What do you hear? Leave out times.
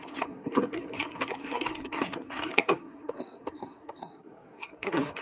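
Mussel shells clattering against each other and the pot as a wooden spatula stirs them.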